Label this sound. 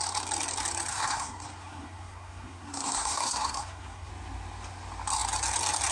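dragonfly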